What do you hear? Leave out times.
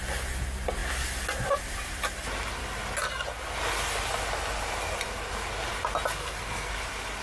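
Metal utensil clinking and scraping against cookware while food sizzles.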